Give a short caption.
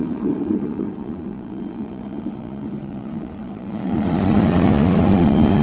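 Fire engine running steadily as it pumps water up through a hose stream: a constant hum under a rumbling noise.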